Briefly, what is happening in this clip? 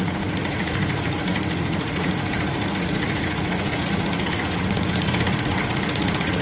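Wilesco D2 miniature live-steam engine, with a single-acting oscillating brass cylinder on a candle-heated boiler, running steadily on steam.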